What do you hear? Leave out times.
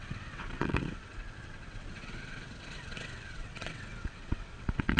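Trials motorcycle engines revving in short blips over a rough woodland section, mixed with knocks and scrapes of the bikes on roots, rocks and mud.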